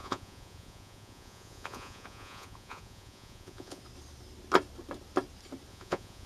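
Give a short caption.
Hard resin orgonite pucks being handled: scattered clicks and knocks as they are popped out of a metal muffin tin and set down on wooden boards, with a few short scrapes.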